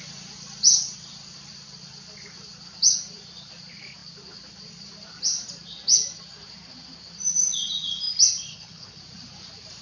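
Forest ambience: short high chirps repeating every couple of seconds, with a cluster of several near the end, over a steady high insect hiss and a low steady hum.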